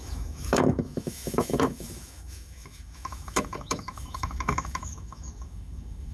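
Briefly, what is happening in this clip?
A few sharp knocks and clunks of parts and tools being handled.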